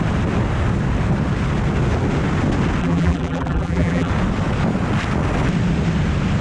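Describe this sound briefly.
Tornado winds buffeting the microphone: loud, steady wind noise with no letup.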